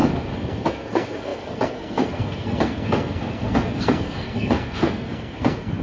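Freight train of loaded double-deck car-carrier wagons rolling past, its wheels clacking in a steady rhythm over the rail joints above a continuous rumble. The sound begins to fall away near the end as the last wagon goes by.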